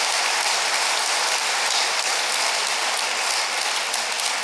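Audience applauding: a dense mass of many hands clapping, starting to thin out and fade near the end.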